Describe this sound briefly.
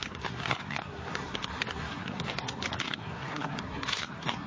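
Clear plastic poultry shrink bag crinkling and crackling as a whole plucked chicken is worked into it and the bag is handled, in a busy run of irregular rustles.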